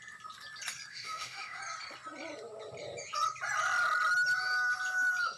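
A rooster crowing: one long, drawn-out call starting about three seconds in and stopping shortly before the end, the loudest sound here. Shorter chicken calls come before it.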